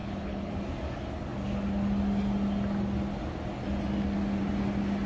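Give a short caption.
City street ambience: a steady low rumble with a humming tone that breaks off briefly several times and resumes.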